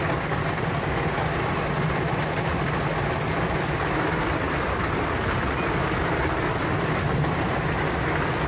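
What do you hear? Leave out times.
Heavy rain falling hard on the roof of a camper van, heard from inside as a steady hiss with no break.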